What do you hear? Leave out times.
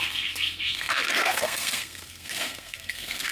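Irregular rustling and crinkling in short bursts.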